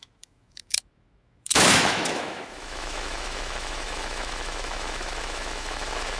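A few faint clicks, then a single handgun shot about one and a half seconds in, followed by a steady hiss with a low hum underneath.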